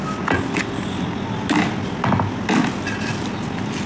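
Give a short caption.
A hand pressing and squeezing soft purple powder paste mixed with dry white powder in a steel bowl: scattered short crunches and squelches.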